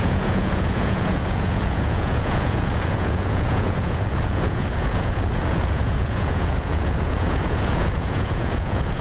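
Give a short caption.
Motorcycle cruising at highway speed: steady wind noise on the camera microphone over the drone of the engine and road.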